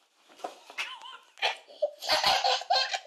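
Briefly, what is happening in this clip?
A few faint taps.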